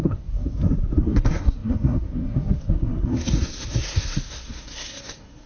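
Low rubbing and knocks of handling, then about three and a half seconds in a burst of crackling as kitchen tin foil is pulled from the roll and crumpled, lasting about two seconds.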